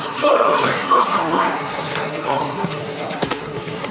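Background voices calling out, quieter than the commentary, with a few sharp knocks about two seconds in and again about three and a half seconds in: strikes landing as one MMA fighter works ground-and-pound from the top position.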